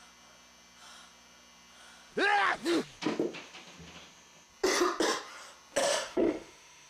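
A boy coughing hard in several loud bursts, starting about two seconds in and coming twice more near the end.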